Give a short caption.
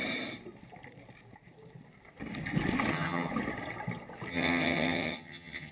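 Scuba diver breathing through a regulator underwater: rumbling bursts of exhaled bubbles alternating with the brighter hiss of inhaling, several breath cycles with quiet pauses between.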